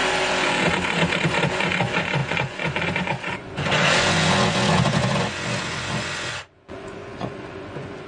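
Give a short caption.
Cordless jigsaw cutting a round hole through a wooden panel, its blade chattering rapidly.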